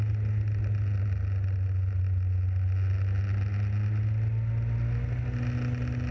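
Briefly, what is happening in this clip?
Motorcycle engine running at road speed, its pitch rising and falling as the speed changes.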